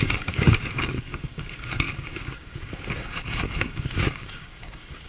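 A person sliding fast on their back down a snow slope: snow hissing and scraping in uneven rushes, with jolting bumps, the heaviest about a second in. It is heard through a chest-mounted GoPro, with clothing rubbing against the camera. The sliding eases off over the last second or so.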